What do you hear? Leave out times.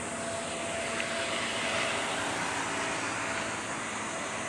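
Airbus A330-200's twin jet engines running at taxi power as the airliner rolls along the taxiway.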